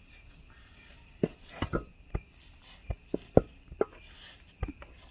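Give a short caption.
Wooden cooking stick stirring and pressing stiff ugali in a metal pan.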